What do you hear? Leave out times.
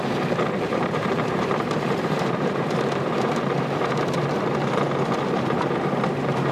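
Miniature railway locomotive's small engine running steadily as the train travels along the track.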